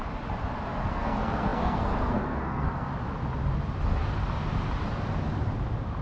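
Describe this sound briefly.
Street traffic: cars driving past one after another, a steady wash of engine and tyre noise.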